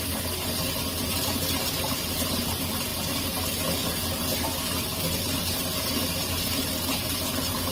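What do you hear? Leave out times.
Kitchen faucet running a steady thin stream into the sink.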